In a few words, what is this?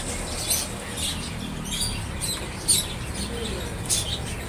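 birds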